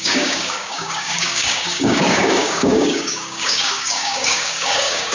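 Water poured from a plastic cup over a puppy's coat in a bathtub, splashing into the tub water, with the loudest pours about two and three seconds in.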